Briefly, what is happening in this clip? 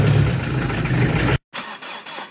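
Cold start of an IFA Multicar M25's diesel engine at −16 °C.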